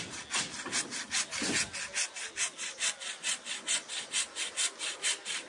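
Hand saw cutting through wooden roof battens in quick, even strokes, about four a second.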